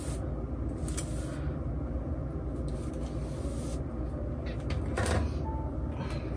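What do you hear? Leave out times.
Hairbrush strokes drawn through long hair, a few short swishes, over a steady low background noise.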